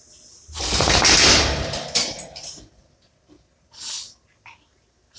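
Camera handling noise: a loud rustling, knocking burst lasting about two seconds, then two short soft hisses.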